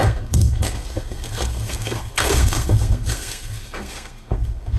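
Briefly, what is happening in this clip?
A trading-card box and its packs being handled and opened.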